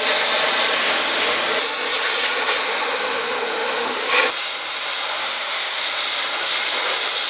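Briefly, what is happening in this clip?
Oxy-fuel cutting torch cutting teeth into a rusty square steel tube.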